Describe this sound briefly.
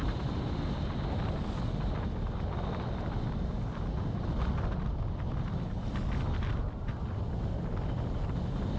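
Steady wind buffeting on the microphone of a vehicle travelling along a road, with the vehicle's running noise underneath.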